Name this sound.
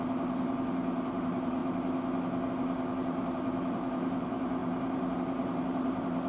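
fire truck engine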